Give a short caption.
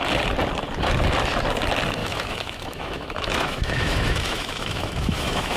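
Plastic bags of merchandise rustling and crinkling in irregular bursts as they are handled, with low rumbles and bumps from the camera being brushed and knocked.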